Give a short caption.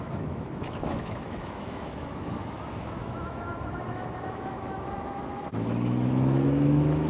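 Electric bike riding: wind rushing over the microphone with the motor's thin whine slowly rising in pitch.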